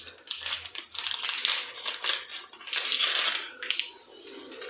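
Plastic biscuit wrapper of Oreo cookies rustling and crinkling in hand as the packet is opened, in irregular crackly bursts.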